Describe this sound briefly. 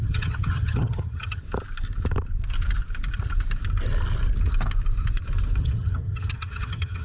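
Sea water splashing and lapping against an outrigger boat's hull while a fishing net is hauled aboard over the bamboo rail, with irregular clicks and scrapes from the net and a steady low rumble underneath.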